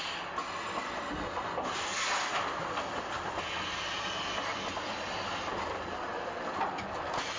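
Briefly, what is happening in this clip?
Automatic pouch packing machine running with a steady mechanical clatter. Several short hissing bursts of air from its pneumatic cylinders break in at uneven intervals.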